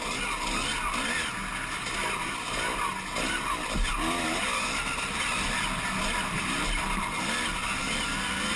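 Dirt bike engine running while riding a trail, its pitch rising and falling with the throttle, with one loud thump about halfway through.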